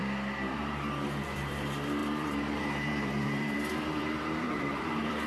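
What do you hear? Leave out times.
Sanitaire SC899 direct-air commercial upright vacuum running on carpet: a steady motor hum with a thin high whine.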